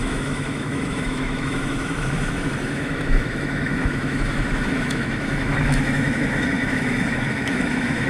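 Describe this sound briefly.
Outboard motor running steadily at trolling speed, with water churning past the hull and wind rumble on the microphone.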